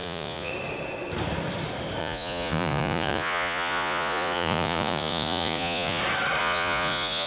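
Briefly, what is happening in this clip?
Indoor volleyball rally in a reverberant gymnasium: the ball being struck.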